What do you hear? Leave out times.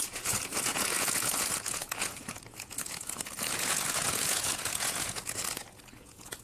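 Plastic chip packets crinkling as hands rummage in them and pull out chips.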